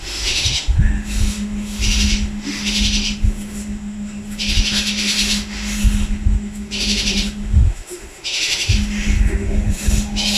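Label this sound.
parrot chick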